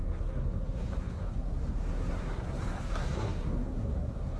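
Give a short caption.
The cruise ferry La Suprema's engines droning low and steady as the ship moves past, with gusts of wind buffeting the microphone.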